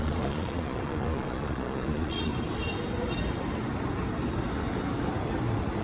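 Steady street traffic noise, with a few faint high chirps between about two and three seconds in.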